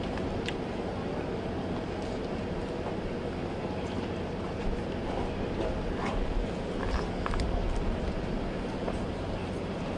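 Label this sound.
wind noise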